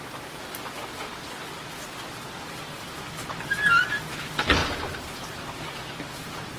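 Steady rain falling on a wet road. About three seconds in there is a short squeaky chirp, and just after it a single sharp knock, the loudest sound.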